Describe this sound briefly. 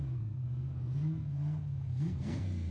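Car engine running and being revved over and over.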